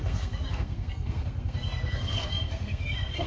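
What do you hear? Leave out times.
Nissan Xterra engine running in a low steady rumble as the truck crawls slowly over sandstone ledges. A few sharp clicks and knocks come from the tyres and stones on the rock.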